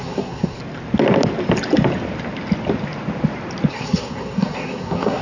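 Kayak paddling in calm water: a loud paddle-stroke splash about a second in, then scattered small drips and knocks, with the splashing picking up again near the end.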